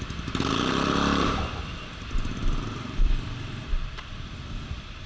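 A motorcycle engine revving loudly for about a second near the start, with a rapid pulsing exhaust note, followed by a few dull thumps over a steady low rumble.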